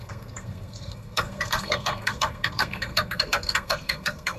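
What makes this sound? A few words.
fuel primer pump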